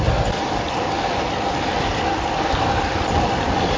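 Riding noise from a road bike on asphalt, picked up by an action camera mounted on the bike: a steady rush of wind on the microphone mixed with the hum of its René Herse 28 mm tyres on the road.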